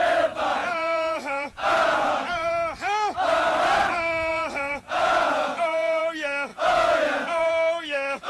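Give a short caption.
A group of male recruits shouting a U.S. Marine Corps cadence chant in unison, in short repeated call-and-response lines.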